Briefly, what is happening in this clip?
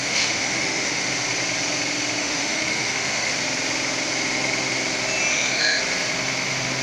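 Steady mechanical hum with an even airy hiss, like a running appliance motor.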